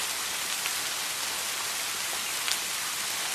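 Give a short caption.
Steady rain ambience: an even hiss of rain falling on a surface, with a few sharper drop ticks scattered through it.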